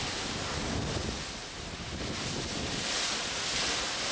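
Wind buffeting the microphone in gusts over a steady rush of sea.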